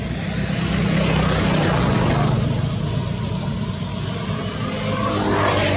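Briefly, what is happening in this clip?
Motor engine noise: a steady low hum.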